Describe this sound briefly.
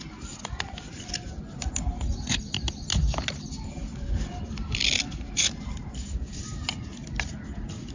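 A knife blade scraping and shaving a dry, crumbly bar in a run of short, rough strokes, with a few sharper clicks.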